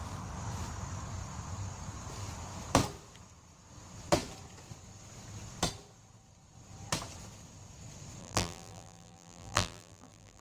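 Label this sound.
sword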